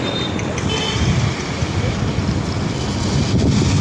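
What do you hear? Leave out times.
Auto-rickshaws driving past on a water-covered road: small engines running and tyres rolling through standing water.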